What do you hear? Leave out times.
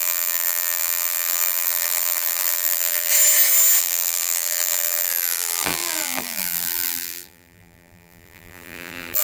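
Dremel rotary tool with a diamond bit running at a steady high whine while engraving a Zippo lighter's metal case.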